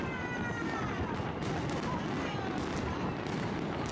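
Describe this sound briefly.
Aerial fireworks shells bursting in a rapid, continuous barrage, bang after bang overlapping with no pause.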